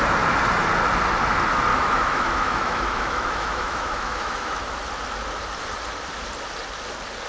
Mont-Saint-Guibert, Belgique - The river Orne
Recording of the river Orne, in a pastoral scenery.
in front of me, a nutria is swimming and after, eating on the bank. A train to Namur is passing by.
Mont-Saint-Guibert, Belgium, 10 April 2016, ~14:00